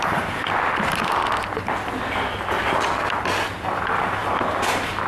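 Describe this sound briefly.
Footsteps on a hard floor and the handling noise of a handheld camera being carried: irregular soft clicks and rustles.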